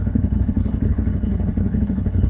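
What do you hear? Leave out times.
ATV engine running at low revs.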